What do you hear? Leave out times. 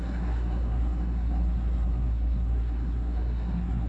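Engine running steadily at an even speed, with a low, constant hum.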